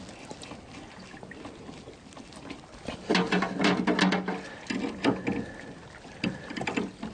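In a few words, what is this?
ratchet wrench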